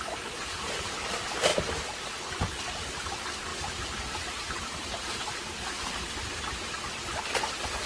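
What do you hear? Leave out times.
Small stream trickling steadily over rocks, with scattered light clicks and knocks.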